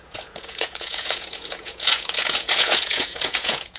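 A Pokémon card booster pack's foil wrapper being torn open and crinkled: a dense, high crackling rustle that starts about half a second in and stops just before the end.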